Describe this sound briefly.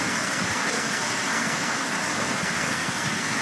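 Crane truck engine running steadily at idle, with a few faint clicks.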